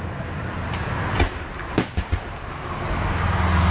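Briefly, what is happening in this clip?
Aerial fireworks shells and salutes bursting a few hundred yards off, heard as a long irregular run of sharp pops and bangs with a hiss of noise between them.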